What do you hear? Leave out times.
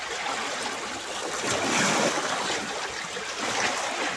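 Small sea waves lapping and washing over a rocky shoreline, splashing and trickling back between the rocks.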